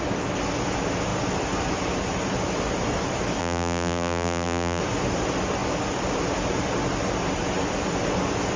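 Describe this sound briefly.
Ōko Falls, a tall waterfall on Yakushima, plunging down a rock face into its pool: a steady, unbroken rush of falling water that spreads from low rumble to high hiss and never changes in level.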